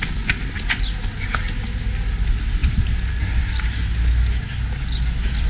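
Wind rumbling on the microphone of a handheld camera carried by a moving runner, with a few sharp footfalls on asphalt in the first second or so.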